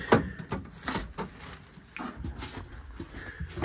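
Hinged plastic cover of an RV power converter and breaker panel being pushed shut: a series of sharp clicks and knocks, loudest at the start. Near the end, a wooden closet door clicks as it is opened.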